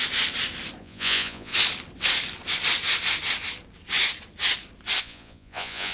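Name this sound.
rubbing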